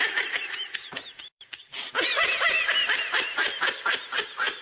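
Edited-in laugh track: rapid bursts of giggling laughter. It dies away about one and a half seconds in, then picks up again louder.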